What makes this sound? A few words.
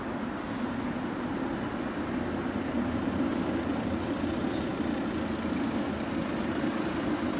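street traffic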